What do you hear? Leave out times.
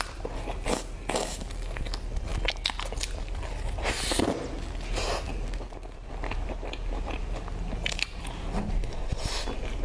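Biting and chewing crumb-topped cream-filled buns, the crumbly crust crackling in many quick clicks between softer mouth sounds.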